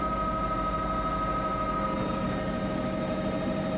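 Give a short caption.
Steady helicopter cabin noise.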